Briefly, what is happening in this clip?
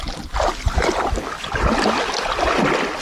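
Water splashing and sloshing in the shallows, with scattered clicks and knocks, while a hooked fish is brought in on light spinning tackle.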